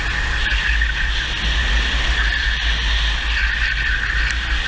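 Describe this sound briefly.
Racing kart engine running at speed through a lap, heard from an onboard camera.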